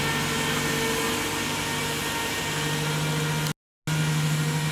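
Heavy log truck's diesel engine running steadily as it pulls along a muddy track. The sound cuts out completely for a moment about three and a half seconds in, then the engine hum resumes.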